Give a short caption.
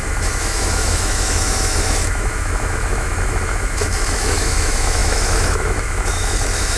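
Bench grinder motor running steadily while the blade of a pair of antique limb clippers is sharpened against the wheel.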